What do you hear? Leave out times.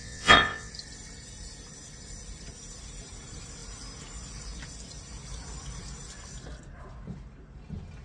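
Kitchen tap running.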